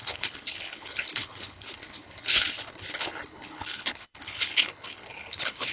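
Crushed peanuts frying in hot oil in a kadai, an irregular sizzle with scattered pops and crackles.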